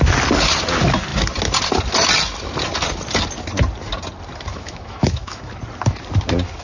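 Belgian draft horse team moving through snowy brush: irregular hoof falls, crunching and knocking, with a louder rustling rush about one and a half seconds in.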